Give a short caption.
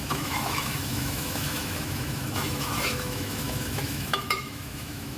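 Chicken pieces sizzling in hot oil in a metal pot while a metal spoon stirs them through the spice masala. The spoon scrapes and knocks against the pot now and then in sharp clicks.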